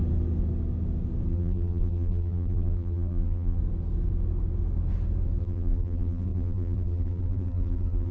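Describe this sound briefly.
Diesel passenger train running along the line, heard from inside the carriage: a steady low rumble with engine hum.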